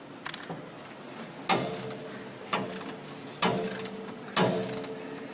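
Sharp metallic clicks about once a second, five in all, each with a brief ring, as a rubber radiator hose is worked by hand onto an aluminium GANO inline coolant filter.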